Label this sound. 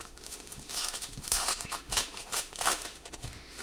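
foil wrapper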